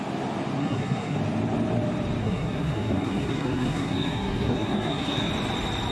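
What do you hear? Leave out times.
Bangkok BTS Skytrain elevated metro trains running past on the viaduct: a steady rumble of wheels on rail.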